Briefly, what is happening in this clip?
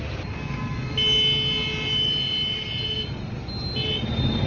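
Busy road traffic.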